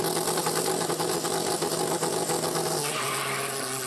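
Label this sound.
race car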